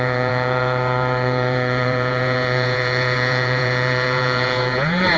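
Small engine of a homemade motorized surfboard running steadily under way, with a brief rise and fall in engine speed near the end.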